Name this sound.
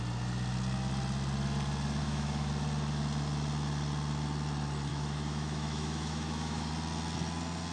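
tractor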